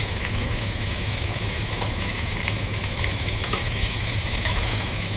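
Steady sizzling of bacon, mushrooms and cherry tomatoes frying in olive oil, over a pot of boiling water, with a metal spoon stirring spaghetti in a mesh strainer basket giving a few faint clicks.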